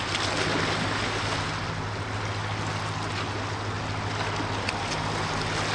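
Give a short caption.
Steady low drone of a ship's engines under a continuous rush of water and wind.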